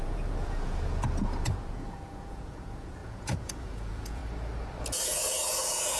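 Steady low hum inside an Audi A4 B8's cabin, with a few sharp clicks of dashboard buttons. About four and a half seconds in, a loud, even rubbing hiss begins as a brush sweeps the dashboard air vents.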